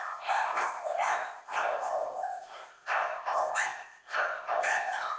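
Dog barking repeatedly, about two short barks a second.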